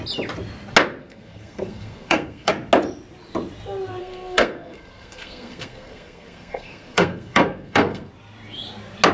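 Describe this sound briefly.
Hammer striking the wooden handle of a chisel as it chops a recess into the edge of a wooden door frame: sharp knocks in quick groups of two to four.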